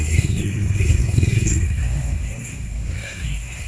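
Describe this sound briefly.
Small birds chirping over and over, short quick downward-sliding chirps, over a steady high hiss.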